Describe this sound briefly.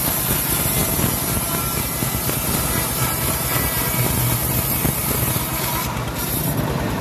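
Homemade vertical bandsaw mill sawing a dry teak log lengthwise: the band blade running through the wood over the steady drone of the machine. The sound changes a few times as one cut ends and the log is drawn back and fed through again.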